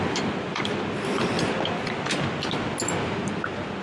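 Paper ticket rustling and crinkling as it is unfolded and handled, with scattered light clicks.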